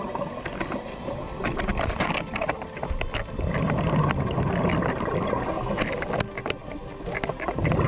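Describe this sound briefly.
Underwater scuba sounds.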